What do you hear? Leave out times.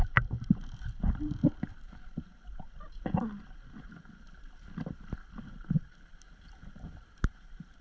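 Underwater sound at a reef.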